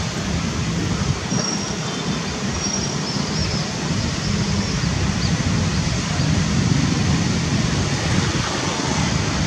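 Steady low rumble of distant road traffic, with a few faint high chirps about one and a half to two and a half seconds in.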